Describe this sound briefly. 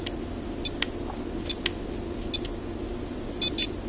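Sharp little clicks of the PRO58 receiver module's selector wheel being worked to step through its menu, about a dozen, many in quick pairs.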